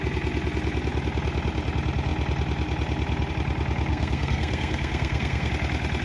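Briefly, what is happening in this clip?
BCS three-wheel reaper binder's Greaves 10 HP engine running steadily under load while harvesting.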